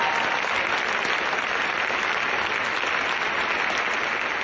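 Large audience applauding, a dense patter of many hands clapping that slowly fades.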